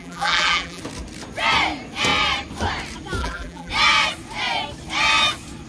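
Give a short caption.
A cheerleading squad shouting a chanted cheer in unison.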